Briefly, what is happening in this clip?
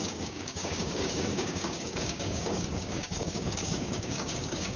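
Automatic power-cord crimping machine running: a steady, dense clatter of small clicks and knocks from its fixture conveyor and crimping stations.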